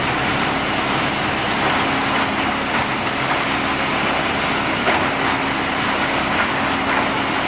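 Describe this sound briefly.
Wood sawdust crusher running with a steady hum and a dense grinding noise as wood scraps are fed in and broken up, with a few sharp knocks along the way.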